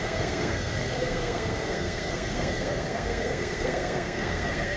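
Steady engine-room machinery noise of a WWII Liberty ship under way, its triple-expansion steam engine running, with a steady high whine above the low rumble.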